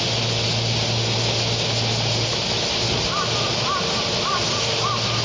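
A bird calls five times in a regular series, each call a short arched note about half a second after the last, starting a little past the middle. Under it runs the steady hum of a JR West 225 series electric train standing at the platform.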